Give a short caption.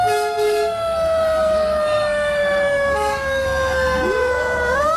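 Several fire truck and ambulance sirens sounding at once, overlapping wails that rise quickly and fall in long slow glides.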